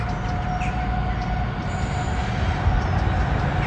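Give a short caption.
Diesel freight locomotive approaching on a curve.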